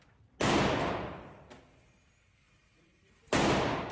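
Two shots from a 9mm semi-automatic rifle, about three seconds apart, each a sharp crack followed by a reverberant tail in the indoor range that dies away over about a second.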